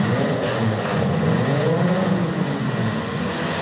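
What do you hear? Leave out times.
Several small demolition-derby cars' engines revving up and down over and over, overlapping, as the cars drive and ram one another.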